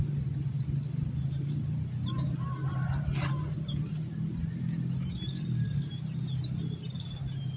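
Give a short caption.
Oriental white-eyes (pleci) calling.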